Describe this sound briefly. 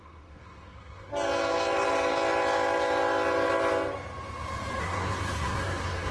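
CSX freight train approaching with a swelling rumble.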